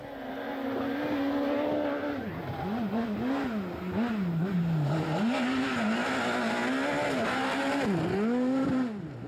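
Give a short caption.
Rally cars driven flat out on gravel stages, among them a Mitsubishi Lancer Evo IX. The engine pitch climbs and falls over and over as they shift gears and lift for corners, with brief dips as cars pass.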